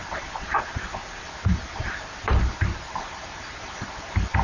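A few faint, irregular clicks and soft knocks from a computer mouse and keyboard being used at a desk, the loudest about two seconds in.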